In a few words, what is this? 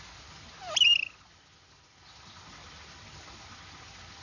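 lory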